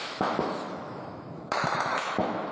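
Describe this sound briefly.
Gunfire in a firefight.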